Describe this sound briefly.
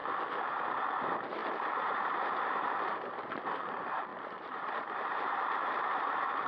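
Onboard sound of an HPI WR8 Flux electric RC rally car driving fast on gravel.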